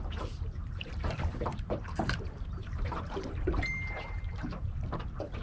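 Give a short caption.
Water slapping and knocking against the hull of a small aluminium tinny, with wind rumbling on the microphone.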